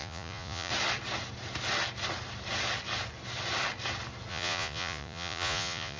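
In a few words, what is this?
sponge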